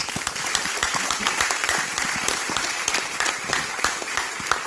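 Audience applauding: many hands clapping in a dense steady patter, with a few sharper single claps standing out.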